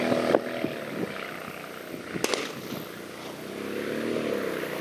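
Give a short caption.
Long-tail mud motor with twin exhausts running out on the water.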